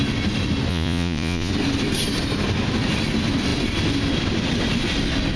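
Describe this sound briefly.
Freight cars of a long mixed train rolling past at steady speed: tank cars, a centre-beam lumber flat and autoracks. Their steel wheels make a continuous rumble on the rails, with clickety-clack over the rail joints.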